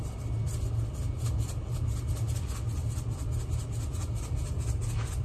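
A steady low hum, with faint light ticks of a spice shaker being shaken as seasoning is sprinkled over raw steaks.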